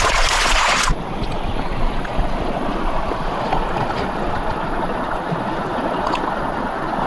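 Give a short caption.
Water splashing hard and fast as a hooked brown trout thrashes in a shallow spring creek.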